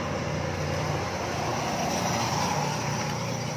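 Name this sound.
vehicle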